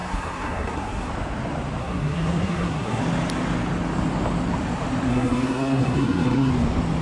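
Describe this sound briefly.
Road traffic.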